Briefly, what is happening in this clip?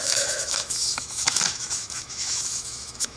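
Origami paper being folded and pressed flat by hand: soft rustling with scattered crisp crackles.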